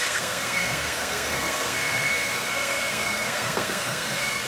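Handheld hair dryer running steadily, an even blowing noise with a faint high whine.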